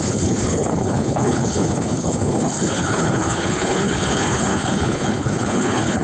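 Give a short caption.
Diesel engine of an INTERQUIP A Series forklift idling steadily.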